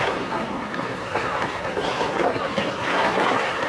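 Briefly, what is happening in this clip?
Small lake waves lapping and splashing against shoreline rocks: a steady wash of water that swells and eases irregularly.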